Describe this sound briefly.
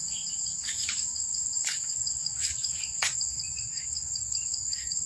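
Steady high insect chorus, an even shrill in two high bands, with scattered short sharp clicks and a few faint bird chirps.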